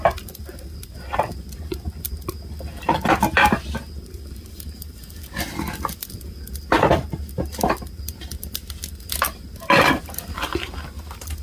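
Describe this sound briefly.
Brushwood fire in a clay firebox crackling and popping in scattered snaps, with dry twigs rustling and snapping as they are pushed into the flames by hand.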